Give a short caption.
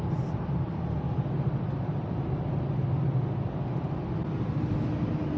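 Steady engine and tyre noise of a car driving, heard inside its cabin.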